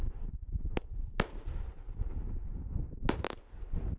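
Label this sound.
fireworks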